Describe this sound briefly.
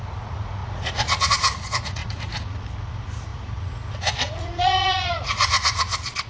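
Goats bleating several times, wavering calls.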